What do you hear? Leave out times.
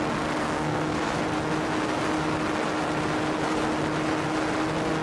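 The RC Ju-87B Stuka model's motor and propeller running steadily at full throttle, heard from the aircraft's onboard camera as a constant drone whose pitch wavers slightly, over a steady rushing hiss.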